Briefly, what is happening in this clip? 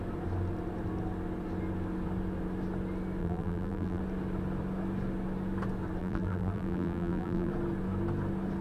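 A vehicle's engine running steadily at crawling speed, heard from inside the cab as a constant low drone.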